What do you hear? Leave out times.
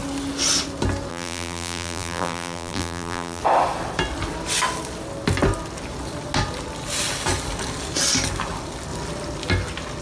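Wooden spatula stirring and scraping wet fried noodles around a stainless steel wok as the sauce simmers and sizzles.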